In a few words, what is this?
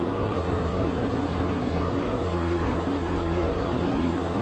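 machine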